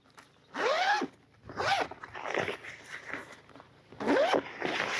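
Zip on a padded fabric stove carry case being pulled open in three strokes: short pulls about a half and one and a half seconds in, then a longer pull from about three and a half seconds in.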